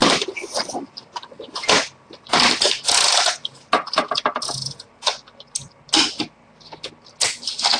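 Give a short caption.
Sheets of decorative paper and craft tools being handled on a table: irregular rustles and sharp clicks and taps.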